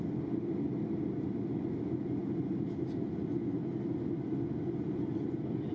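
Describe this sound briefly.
Steady rush of airflow and engine noise inside the passenger cabin of a Boeing 737-800 in flight, with its CFM56-7B engines running; the sound is even and unchanging, heaviest in the low-to-mid range.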